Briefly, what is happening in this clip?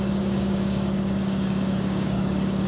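North American T-6 Texan's Pratt & Whitney R-1340 radial engine and propeller droning steadily at cruise power, heard from inside the cockpit, with the constant rush of air over the canopy.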